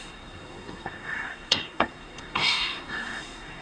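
Crows cawing a few times in the background, with two sharp clinks of dishware on the table about one and a half seconds in.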